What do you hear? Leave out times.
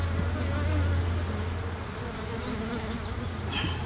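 Honeybees buzzing steadily around a hive crowded with bees that is running out of space.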